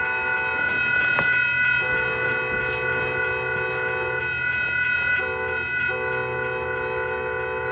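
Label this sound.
train horn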